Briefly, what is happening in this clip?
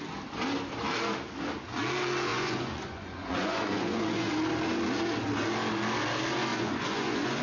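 Monster truck engines revving hard at full throttle, the pitch rising and falling.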